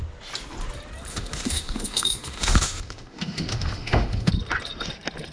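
Dog collar tags jingling and many quick clicks of dogs' claws and tags as dogs jostle close together at a door. A door latch being worked adds metal rattles.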